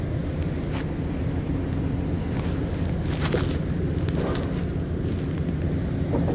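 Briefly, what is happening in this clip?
Heavy engine machinery on a drilling rig running with a steady low drone.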